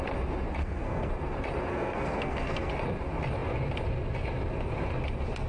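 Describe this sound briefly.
Steady road and engine rumble heard from inside a moving car.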